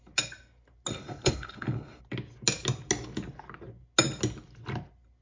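Metal spoon scraping and clinking against a ceramic bowl as chocolate pieces are stirred into cream, in a series of uneven strokes that stop shortly before the end.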